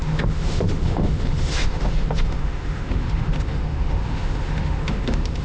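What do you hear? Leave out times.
Small boat drifting on open water.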